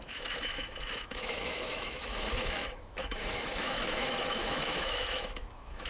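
Electric motor and propeller of a Sapphire DLG-type RC glider running under power with a steady whine, breaking off for a moment about three seconds in and cutting off shortly before the end.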